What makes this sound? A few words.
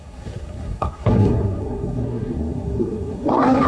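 bowling ball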